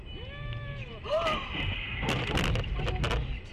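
Car collision heard from inside a car: a high cry or squeal that rises and falls twice in the first second and a half, then a cluster of heavy impacts and crunching from about two to three and a half seconds in.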